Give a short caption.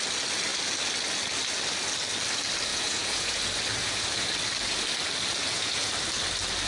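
Steady rain falling, an even hiss with many scattered individual drop ticks.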